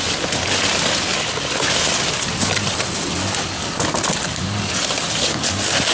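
A few sharp clicks and snaps over a faint rustling, with one about one and a half seconds in and a quick cluster about three and a half seconds in.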